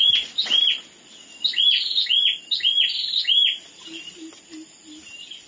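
A bird calling a rapid series of short high notes, about three a second, in two runs with a pause between them. Near the end come four faint low hoots, evenly spaced.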